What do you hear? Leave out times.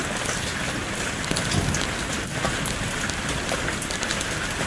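Steady rain falling: an even hiss scattered with fine ticks of drops on a surface.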